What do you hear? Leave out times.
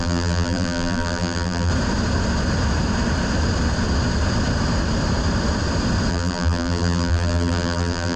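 Racing riverboat's engine running steadily at speed, a loud unbroken drone under a rushing noise, heard at a helmet-mounted camera.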